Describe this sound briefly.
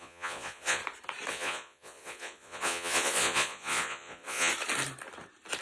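Plastic and paper packaging crinkling and rustling in irregular bursts as a heavily wrapped mail package is worked open by hand.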